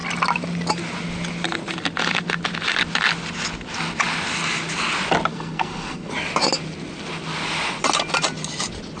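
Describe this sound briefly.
Irregular clinks and knocks of dishes or pots, with liquid pouring, over a faint low hum that slowly sinks in pitch.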